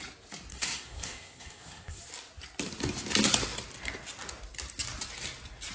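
Wire fox terrier puppies scuffling in play: faint scattered taps and clicks of paws and claws on the floor and puppy pads, with a louder scuffle about halfway through.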